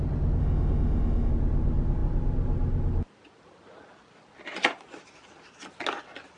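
A steady low hum that cuts off abruptly about two and a half seconds in. Then a hand handles and opens a paperboard cosmetics box, giving a few sharp clicks and light rustles.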